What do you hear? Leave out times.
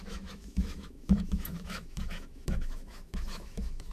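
Hands rubbing and smoothing the glossy pages of a magazine, with a run of small taps and crinkles.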